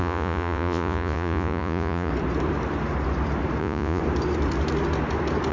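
A flock of fancy pigeons cooing together in a steady, dense murmur, with a low rumble underneath.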